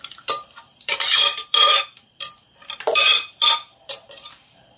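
Glass blender jar and long metal spoon clinking and scraping against a stainless-steel stockpot as the jar is emptied into the water and the spoon is worked in the pot. There are a dozen or so irregular short clinks and knocks, the loudest about a second in, and they stop a little before four and a half seconds in.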